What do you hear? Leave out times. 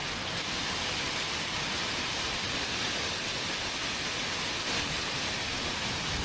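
Torrential downpour of rain mixed with hail, pouring steadily onto pavement and parked vehicles.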